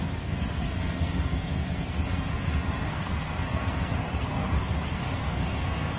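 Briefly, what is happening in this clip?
Freight train cars rolling past at steady speed: a continuous low rumble of steel wheels on the rails.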